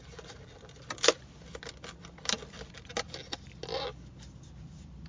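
Small sharp clicks and taps from a plastic coffee-cup lid being handled, the loudest a little over a second in, with a few lighter clicks after and a short rustle about four seconds in. A low steady hum runs underneath.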